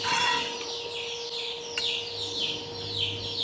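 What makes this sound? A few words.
bird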